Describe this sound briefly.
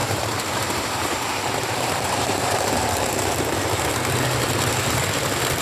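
Model train running on a layout: a steady rumble and rattle of wheels on the rails and the motor's hum. It swells a little as the coaches pass close by.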